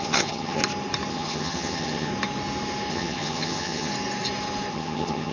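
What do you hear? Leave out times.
Vacuum cleaner running steadily with a constant whine, its nozzle sucking soot and ash out of a miniature steam locomotive's smokebox.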